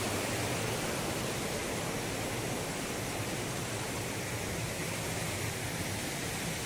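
Steady rush of water from a waterfall and a rocky stream.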